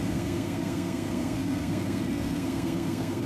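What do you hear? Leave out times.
Minced beef and bean sprouts frying in a nonstick pan, stirred and tossed with a spatula, with a few light spatula clicks against the pan, over a steady low hum.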